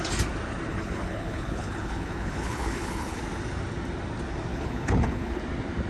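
Steady engine and road rumble heard from inside a bus, with a short low thump about four and a half seconds in.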